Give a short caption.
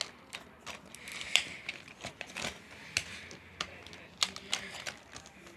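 Plastic toy dinosaur figures being handled and pressed together on a blanket: irregular clicks, taps and rustling.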